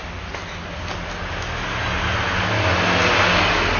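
A few sharp snips and crinkles as scissors cut into a plastic parcel bag, then the steady drone of a motor vehicle's engine growing louder through the second half.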